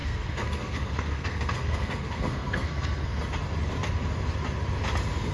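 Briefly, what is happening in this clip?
A passenger train rolls slowly past, its wheels clicking over the rail joints over a steady low rumble, with a faint steady high tone.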